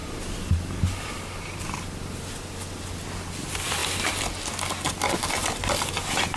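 Domestic cat purring steadily while being stroked, with a run of scratchy rustling about halfway through as it noses at a cardboard scratching board.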